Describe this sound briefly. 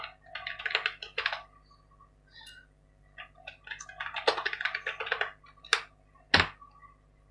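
Typing on a computer keyboard: two runs of quick keystrokes with a short pause between them.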